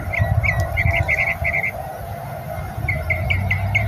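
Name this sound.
bird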